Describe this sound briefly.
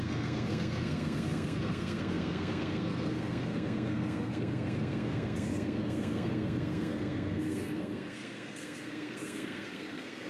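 Double-stack intermodal train's container well cars rolling past, a steady rumble and clatter of steel wheels on rail with brief high wheel squeals.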